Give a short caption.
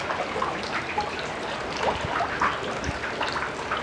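Small waves lapping and splashing against a dock: a steady, irregular trickling patter of water.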